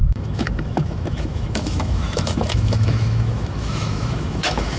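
Car on the move, heard from inside the cabin: a steady low rumble of engine and road, with a few light clicks.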